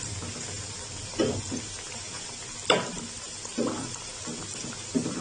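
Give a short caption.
Semolina pakoras frying in hot oil with a faint sizzle.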